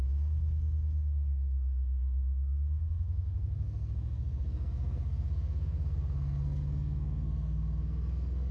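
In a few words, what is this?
car exhaust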